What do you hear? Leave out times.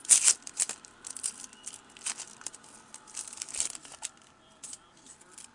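Foil wrapper of a trading-card pack being torn open and crinkled by hand.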